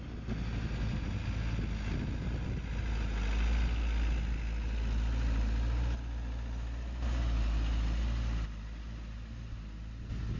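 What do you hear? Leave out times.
Diesel engines of small loaded dump trucks running as they drive along a dirt track: a deep engine rumble with wind noise on the microphone.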